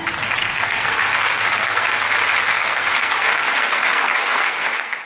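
Audience applause, a steady clapping that fades out near the end.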